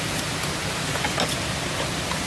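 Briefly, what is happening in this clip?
A steady hiss with a few sharp knocks of green bamboo poles being handled and fitted.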